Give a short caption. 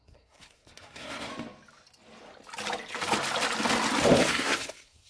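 Water pouring and splashing in four spells.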